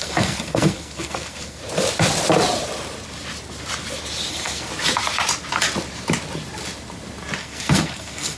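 Scattered handling noises as a wet, painted gallery-wrap canvas is lifted and turned over plastic sheeting: light taps, rustles and knocks, with a sharper knock about seven and a half seconds in.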